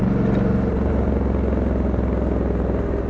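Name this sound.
motorcycle engine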